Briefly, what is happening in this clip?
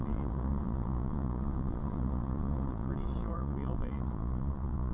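Steady cabin noise of a 1988 Mercedes-Benz 560SL cruising: tyre, road and wind noise over the low rumble of its V8.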